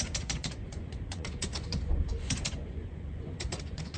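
Typing on a computer keyboard: irregular keystrokes in three short flurries, over a low steady office hum.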